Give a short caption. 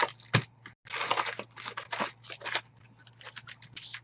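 Foil-wrapped Bowman Chrome trading card packs crinkling and rustling as they are pulled out of a cardboard hobby box and stacked, in short irregular bursts.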